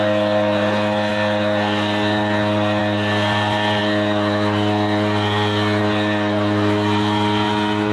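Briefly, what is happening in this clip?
Gas backpack leaf blower running steadily at high throttle, blowing dry leaves, with a constant engine drone that grows slightly fainter as the blower moves away.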